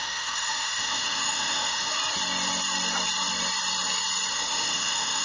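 Gas brazing torch flame hissing steadily as it heats copper pipe joints at a refrigerator compressor during re-brazing.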